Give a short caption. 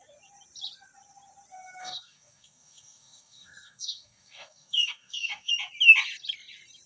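Baby birds cheeping.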